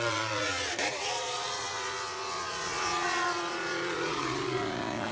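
Racing motorcycle engine at high revs, with a gear change about half a second in, after which the pitch falls slowly.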